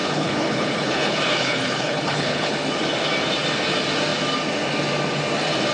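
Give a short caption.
Wood-scrap grinder in a pallet mill running steadily as scrap boards are fed into it: an even, unbroken mechanical noise.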